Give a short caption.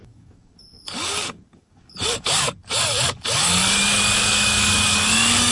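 19.2-volt cordless right-angle drill boring a 1/16-inch pilot hole in a car's brake pedal. It starts with a quick series of short pulses.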